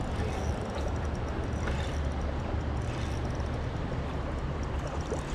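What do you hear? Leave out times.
Steady rush of water flowing below a dam, with a constant low rumble.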